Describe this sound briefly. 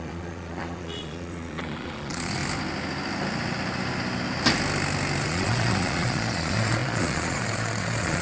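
Diesel engines of earthmoving machinery running under work.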